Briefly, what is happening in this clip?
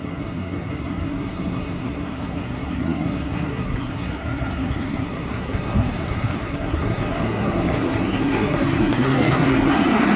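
SNCF X 3800 'Picasso' diesel railcar running on the rails, its engine hum growing louder as it approaches and passes close by.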